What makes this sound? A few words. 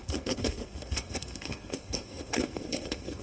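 screwdriver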